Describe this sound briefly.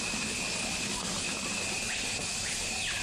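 Garden ambience: an insect's high buzz repeating in long pulses with short gaps, and scattered short bird chirps and whistles over it.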